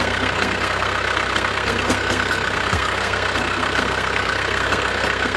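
Tractor engine running steadily at idle, with an even, rapid knock.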